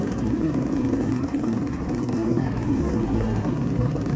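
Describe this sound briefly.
Yamaha YZ125X two-stroke dirt bike engine under race riding, revving up and down over and over as the throttle is worked.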